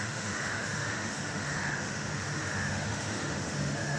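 A blackboard duster rubbing chalk off a blackboard in steady back-and-forth strokes, a rhythmic scrubbing that swells and fades with each stroke.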